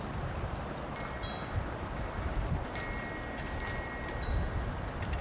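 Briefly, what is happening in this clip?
Wind chimes tinkling in irregular strikes, each ringing on briefly, over a low rumble of wind on the microphone.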